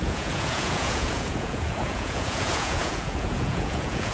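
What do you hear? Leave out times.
Wind buffeting the microphone over rushing, splashing water while windsurfing.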